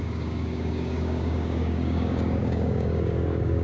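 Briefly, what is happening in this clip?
A towable wood chipper's diesel engine running at a steady speed.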